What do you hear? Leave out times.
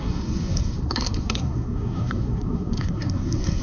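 A few sharp, light metallic clicks and clinks from fishing tackle as hands unhook and handle a caught crappie, over a low steady rumble.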